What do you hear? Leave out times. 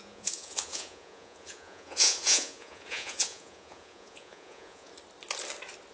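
Prawn shells crackling and snapping as they are peeled by hand: a dense string of sharp, irregular clicks and crunches.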